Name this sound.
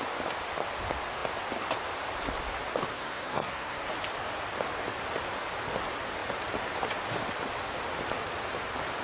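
insects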